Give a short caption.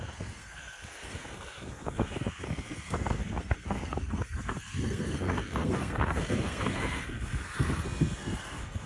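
Small electric motor of an SCY 16303 RC drift car whining as it accelerates and slides on asphalt, rising and falling in pitch with the throttle. An uneven low rumble of wind on the microphone runs underneath.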